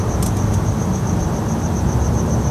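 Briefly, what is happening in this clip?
Crickets chirping in a steady, rapid, high-pitched pulse over a low background rumble.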